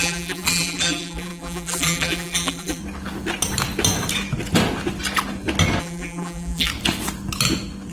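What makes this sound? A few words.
cutlery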